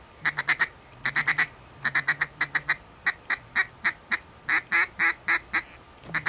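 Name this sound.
duck call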